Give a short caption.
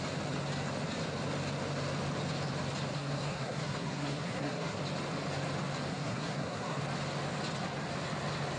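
Tracked rice combine harvester running steadily while cutting lodged, flattened rice: its engine and threshing machinery make one continuous loud hum.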